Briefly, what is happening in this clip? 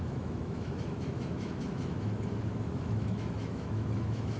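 Loud, steady drone of a ship's engines and machinery, with a fast rattle over it.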